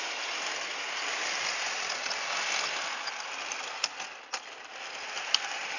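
HO-scale model train running on the layout's track: a steady mechanical whirr of the locomotive motors and the wheels on the rails, with a few sharp clicks near the end as the wheels cross rail joints and turnouts.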